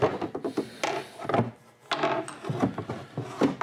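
Wooden handling noise from a walnut machinist's tool chest: irregular knocks, clicks and rubbing as the chest and its door or drawers are shifted and bumped.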